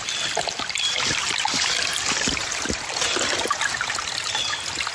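Shallow brook trickling over stones, with scattered small ticks.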